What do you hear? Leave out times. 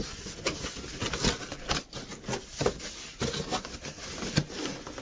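A cardboard shipping box being opened and unpacked by hand: irregular rubbing and scraping of cardboard flaps and packing, with frequent short knocks.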